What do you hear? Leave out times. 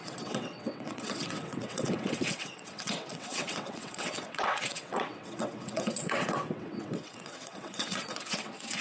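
Hand work on a burnt three-phase motor's stator as the old copper winding is stripped out: irregular clicks, knocks and metallic clinks.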